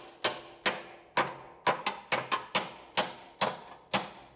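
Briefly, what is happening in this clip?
Hammer blows on a seized mower-deck blade spindle to free it.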